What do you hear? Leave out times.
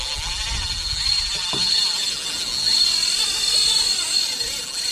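Wind gusting on the microphone, with a steady high whine over it.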